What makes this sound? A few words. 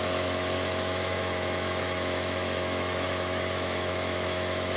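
boat motor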